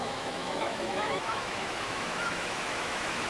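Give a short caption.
Steady rushing and splashing water of a theme-park boat ride's channel and waterfall.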